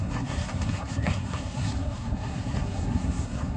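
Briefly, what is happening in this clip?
Steady low rumble inside a car cabin, with scattered light clicks and scrapes of an eating utensil as someone eats.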